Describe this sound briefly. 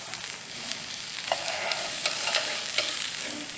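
Rava dosa sizzling faintly on a hot nonstick tawa.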